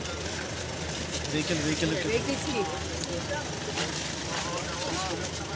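Steady low hum of a car engine idling, with faint, indistinct voices over it.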